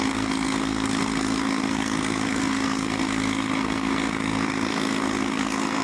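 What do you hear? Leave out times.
A piston aircraft engine idling steadily.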